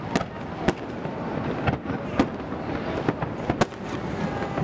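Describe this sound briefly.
Aerial fireworks display.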